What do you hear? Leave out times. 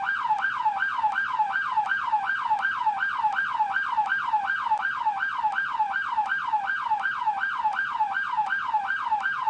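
American police yelp siren, slow version.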